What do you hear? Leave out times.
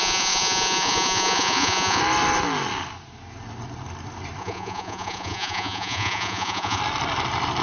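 Single-engine modified pulling tractor running very loud at full throttle.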